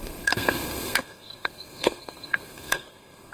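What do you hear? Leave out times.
Flint knapping.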